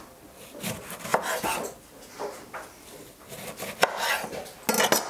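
Chef's knife slicing a lemon on a wooden cutting board: a series of short, sharp knocks as the blade cuts through and strikes the board, spaced irregularly about a second apart, with lighter handling noise between them.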